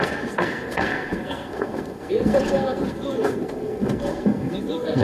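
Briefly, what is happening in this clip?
Boxing gloves landing in a close-range exchange.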